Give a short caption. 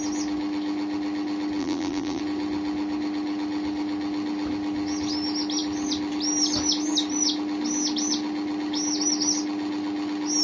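Baby chicks peeping.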